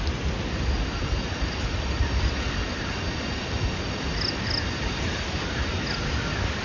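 Jungle ambience: faint steady insect buzzing with a few short high chirps around the middle, over a low, uneven rumble.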